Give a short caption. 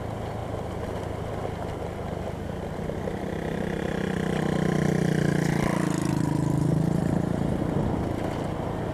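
A small vehicle engine running steadily on the move, with road and wind noise.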